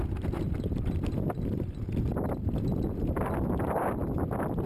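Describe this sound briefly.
Mountain bike rolling down a rough dirt trail: tyres crunching over gravel and stones.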